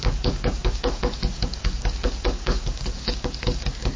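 VersaMark ink pad tapped over and over onto a rubber background stamp, a quick run of light taps at about six a second as the stamp is inked.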